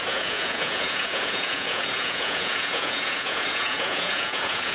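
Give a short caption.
Barbed wire and fence-wire making machinery running: a steady, fast metallic clatter that never pauses.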